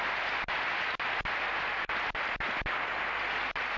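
Large arena crowd applauding steadily at the end of a routine.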